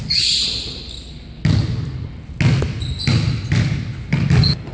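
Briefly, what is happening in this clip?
Basketball bouncing on a hardwood gym floor in an uneven dribble, about a dozen separate thumps, with short high-pitched sneaker squeaks from players cutting on the floor of a large gym.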